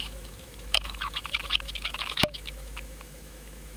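Underwater fish-cam audio: a steady hum under bursts of rapid clicking and crackling, with two sharp knocks, about one and two and a half seconds in.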